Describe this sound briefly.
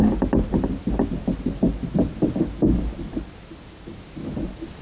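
Irregular knocks and clatter of fishing gear being handled in a folding plastic kayak.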